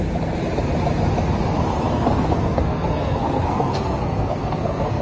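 Street traffic driving past: cars and a hybrid-electric city bus, a steady low engine hum over tyre and road noise.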